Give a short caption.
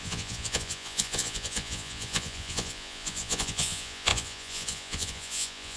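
Typing on a computer keyboard: quick runs of clicking keystrokes.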